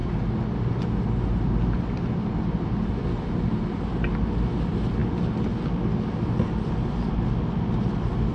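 Steady low machine hum, with a few faint clicks and crinkles of cardboard and bubble wrap being handled as a boxed handheld vacuum is unpacked; one sharper click comes about six and a half seconds in.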